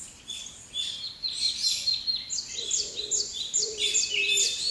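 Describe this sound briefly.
Several birds chirping and twittering in quick, overlapping short notes.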